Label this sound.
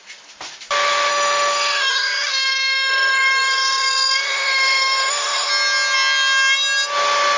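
router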